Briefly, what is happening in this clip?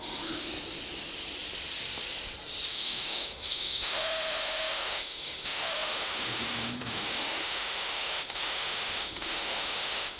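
Paint spray gun spraying primer in passes.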